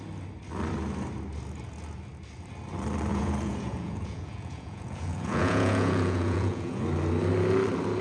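Megalodon monster truck's supercharged V8 revving hard in repeated surges, about four, as the truck spins in circles on the arena dirt, climbing in pitch near the end.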